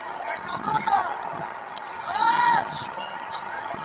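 Shouting voices across an open sports field: a couple of faint short calls, then one louder drawn-out shout about halfway through, over steady outdoor background noise.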